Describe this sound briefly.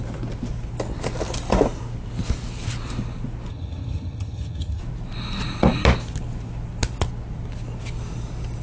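Plastic wrap and card sleeves crinkling and tearing as trading cards are handled and slipped into a rigid plastic top loader, with sharp taps and clicks.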